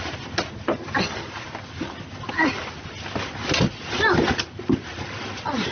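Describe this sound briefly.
A person moving about roughly while pulling on a hooded jacket, with short wordless vocal sounds and scattered sharp knocks and thumps.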